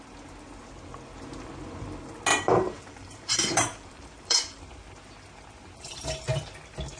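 Kitchenware being handled: several sharp clinks and knocks of utensils or dishes. The loudest is a double knock about two and a half seconds in, with another pair near three and a half seconds, one near four and a half, and two soft ones after six seconds.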